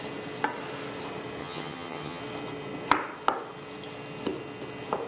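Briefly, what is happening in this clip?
Wooden spoon stirring chickpeas and tomato sauce in a stainless steel pan over a faint simmering sizzle, with a few light taps of the spoon against the pan.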